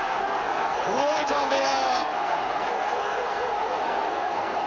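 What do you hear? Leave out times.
Football stadium crowd cheering a goal.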